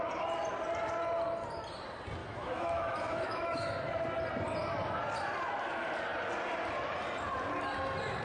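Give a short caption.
Basketball being dribbled and sneakers on a hardwood gym floor under constant crowd chatter that echoes in the large hall.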